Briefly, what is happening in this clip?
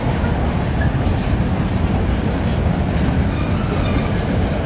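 Freight cars of a Norfolk Southern train rolling past over a steel trestle: a steady rumble and clatter of steel wheels on the rails, with brief faint wheel squeals now and then.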